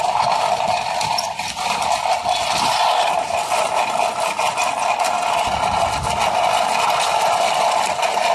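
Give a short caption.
Small tin-and-metal toy auto rickshaw clattering and whirring steadily, a fast mechanical rattle.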